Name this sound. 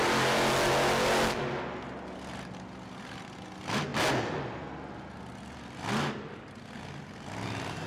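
monster truck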